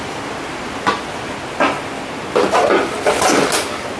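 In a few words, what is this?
clicks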